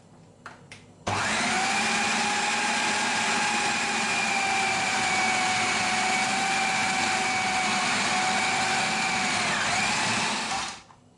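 Food processor motor running with a steady whine for about ten seconds, mixing pastry crumbs and egg until the dough starts to come together, then switching off. A single sharp click follows about a second later.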